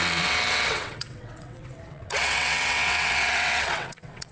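Cordless battery-powered pressure washer spraying a scooter's mudguard: its pump motor hums under the hiss of the water jet. It runs in two bursts, the first stopping about a second in and the second lasting about a second and a half.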